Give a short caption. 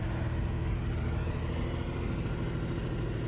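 Helicopter engine and rotor running loud and steady, heard from inside the cabin as it lifts off and climbs.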